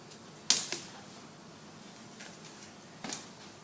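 Wooden rolling pin knocking and tapping against the clay slab and work board: a sharp knock just under a second in, a lighter one right after, and another near the end.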